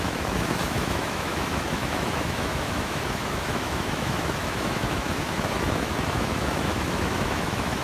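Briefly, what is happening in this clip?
Excavator working a hydraulic demolition shear on scrap steel: a steady, dense rushing noise of the machine, with no distinct clanks or cuts standing out.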